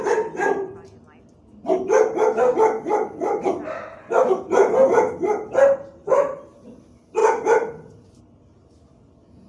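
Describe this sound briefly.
Dogs barking in a shelter kennel block, bark after bark with short pauses, some in quick runs of several barks.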